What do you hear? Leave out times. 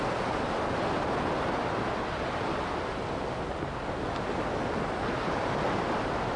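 Ocean waves breaking and washing up a sandy beach.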